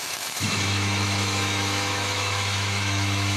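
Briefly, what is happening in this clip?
Flash butt welding machine flashing, a dense crackling and sputtering of arcing metal as sparks fly.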